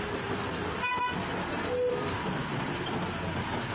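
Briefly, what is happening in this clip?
Excavator diesel engine running steadily.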